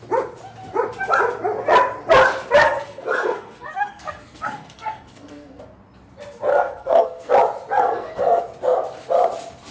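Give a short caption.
Dogs barking in shelter kennels.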